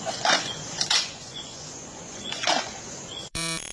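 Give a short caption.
An alligator crunching prey in its jaws.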